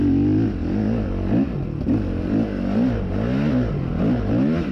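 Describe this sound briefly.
Dirt bike engine being ridden, its pitch rising and falling constantly as the throttle is opened and closed.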